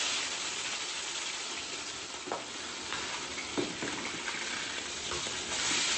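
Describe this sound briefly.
Pomfret steaks frying in hot oil in an aluminium pot.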